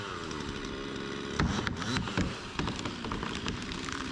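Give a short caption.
Two-stroke gas chainsaw felling a large pine.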